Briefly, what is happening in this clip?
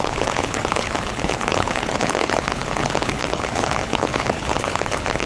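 Steady rain falling, with the sharp ticks of many individual drops landing close by.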